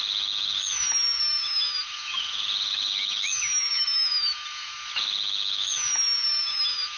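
Male bumblebee hummingbird's courtship display, repeated three times about every two and a half seconds. Each is a short whirring buzz from his wings followed by a high, thin whistle from his voice that slides downward.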